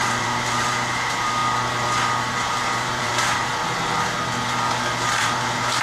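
Horizontal auger juicer's electric motor running with a steady hum while poor man's pepper stems are fed in, with a couple of sharp cracks of stems being crushed near the end.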